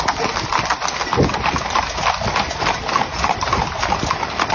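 Hooves of several cob horses clip-clopping on a tarmac road, many hoofbeats overlapping in a quick, irregular patter as the horses pull carts along.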